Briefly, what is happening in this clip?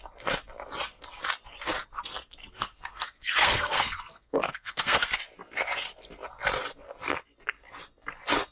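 A person biting off and chewing pieces of ice, with dense, crisp crunches coming in quick runs and short pauses between bites.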